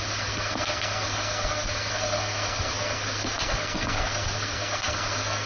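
Computer mouse button clicking, a few clicks about half a second in and another handful around three and a half to four and a half seconds in, over a steady low hum.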